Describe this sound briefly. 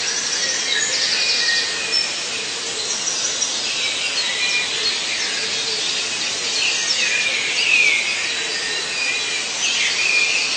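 Nature ambience of many birds chirping and calling over one another, with short bursts of high insect buzzing, over a steady background hiss.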